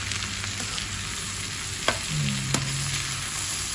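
Strips of carrot, green bean, chayote and sweet potato sizzling in a hot metal pan as they are stir-fried and turned with a metal spatula. Two sharp clinks of the spatula against the pan come about halfway through.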